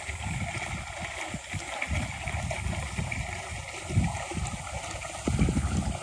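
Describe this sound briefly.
Water splashing and lapping as a toddler in a swim vest paddles and kicks through a swimming pool, over a steady hiss of running water.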